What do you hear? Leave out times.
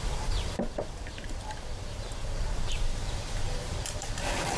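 Glass jars and metal tongs knocking and clinking as they are handled, in scattered single knocks.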